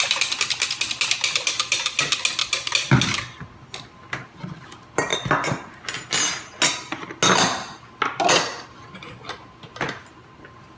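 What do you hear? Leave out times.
Wire whisk beating a thin egg-and-oil cake batter in a ceramic mixing bowl: a fast, even clatter of the wires against the bowl.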